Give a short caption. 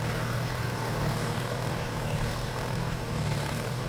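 An old excavator's diesel engine running steadily.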